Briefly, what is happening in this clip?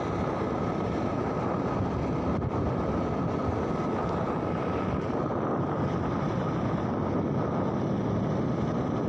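Steady running noise of a moving vehicle on a paved road: engine and road noise with wind on the microphone, and a constant high whine.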